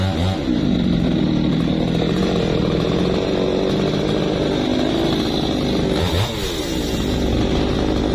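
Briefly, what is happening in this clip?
Two-stroke chainsaw running at high revs, cutting wood.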